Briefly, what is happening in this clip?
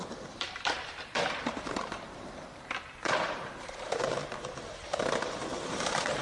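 Skateboard wheels rolling on concrete, broken by the sharp pops, slaps and landings of street tricks.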